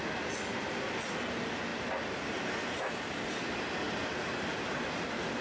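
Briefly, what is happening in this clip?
Double-stack intermodal train of container well cars rolling past: a steady, loud rumble of steel wheels on rail.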